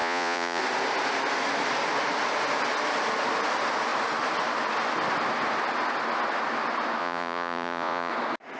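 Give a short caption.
Rubber-tyred Montreal metro trains in a station. First an Azur train pulls out with a rising whine over its running noise. After an abrupt break, another train runs into the station.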